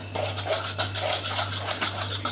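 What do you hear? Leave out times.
A utensil clinking and scraping against a plastic tub as cooked spinach is stirred into beaten egg. There are irregular clicks.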